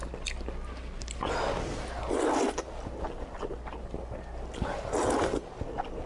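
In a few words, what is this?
noodle slurping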